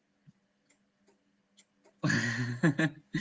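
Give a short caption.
A few faint clicks.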